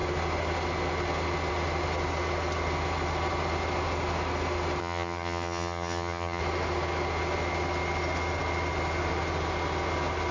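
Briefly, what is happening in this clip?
The diesel engine of a 2004 John Deere X595 garden tractor runs steadily under load, driving its 47-inch front-mounted snow blower through deep snow. A low engine drone carries a steady higher whine.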